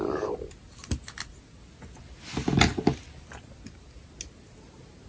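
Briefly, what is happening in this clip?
Plastic Lego pieces clicking and clacking as they are handled and pressed together.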